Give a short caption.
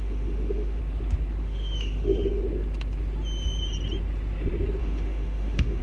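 Kestrels calling inside a nest box: short, high, wavering notes come again and again.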